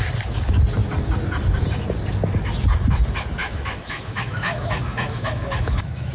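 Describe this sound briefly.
A Chihuahua sniffing rapidly at a car's front bumper, with a couple of low thumps.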